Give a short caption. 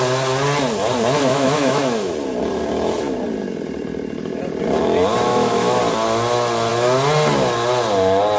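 A two-stroke chainsaw runs at low speed.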